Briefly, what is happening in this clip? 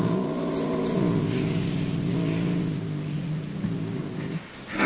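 Domestic cat growling low and long from inside a cardboard box, the warning of an angry, defensive cat.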